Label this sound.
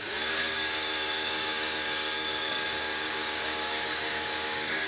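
pressure washer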